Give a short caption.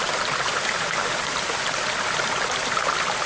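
Stream babbling over rocks: a steady rush of running water, flecked with small splashes.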